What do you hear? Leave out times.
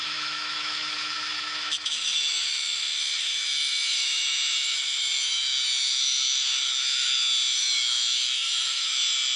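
Cordless angle grinder cutting through the kinked steel cable of a RIDGID K-400 drain snake.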